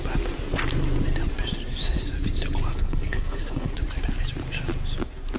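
Close-miked ASMR-style whispering, breathy and unintelligible, with many short sharp clicks scattered through it.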